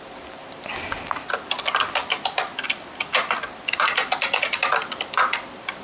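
Typing on a computer keyboard: a quick, uneven run of keystroke clicks that starts about half a second in and stops about a second before the end.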